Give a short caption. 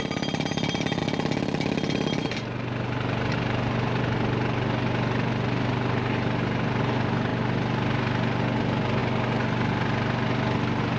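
Engine running steadily with a fast, rattling hum.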